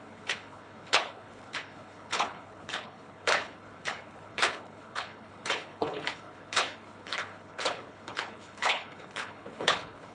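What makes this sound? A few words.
percussive hits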